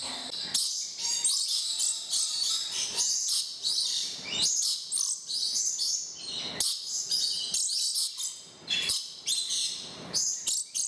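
A flock of lorikeets calling with a constant stream of high-pitched chirps and squawks, some of them feeding from a bowl of nectar.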